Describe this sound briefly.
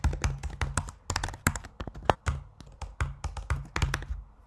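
Typing on a computer keyboard.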